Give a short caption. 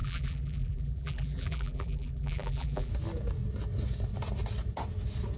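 Paper and cardboard rustling, sliding and tapping as printed inserts, cardboard sleeves and a disc in its inner sleeve are handled, over a steady low hum.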